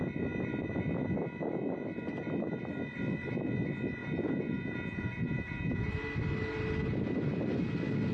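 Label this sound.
steam whistle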